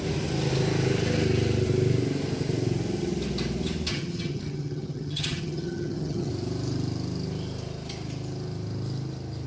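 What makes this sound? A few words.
road traffic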